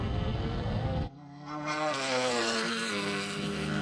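High-revving racing engines at full throttle in a standing-start drag race: a steady, high-pitched engine whine. About a second in it cuts off, and after a brief lull another engine note comes in and slowly falls in pitch.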